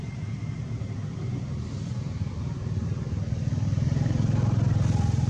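A motor vehicle engine running steadily, growing louder from about halfway through.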